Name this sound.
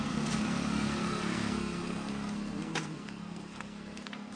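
motor vehicle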